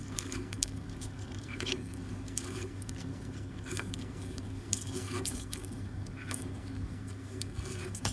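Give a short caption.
Hands tying clove hitches in macrame cord: light, irregular rustles and small clicks of cord and fingers.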